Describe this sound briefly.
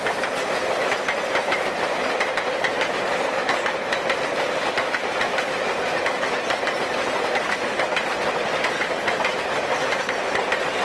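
A China Railways JS (Jianshe) class 2-8-2 steam locomotive working up a grade. Its regular exhaust beats grow steadily louder as it approaches.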